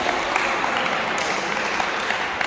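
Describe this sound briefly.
Scattered hand claps and slaps, many short sharp claps at irregular intervals, in an indoor sports hall.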